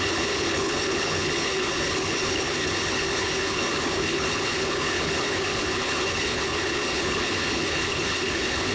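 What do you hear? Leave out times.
Space Shuttle solid rocket booster firing during powered ascent, heard from a camera mounted on the booster itself.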